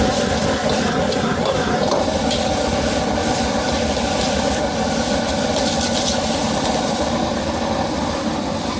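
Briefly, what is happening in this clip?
Noodles stir-frying in a metal wok: a long metal spatula scraping and turning them, with sizzling and a steady hum underneath.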